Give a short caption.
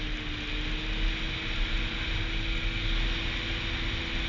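Arctic Cat snowmobile engine running steadily at cruising speed on a trail, under a hiss of wind and track.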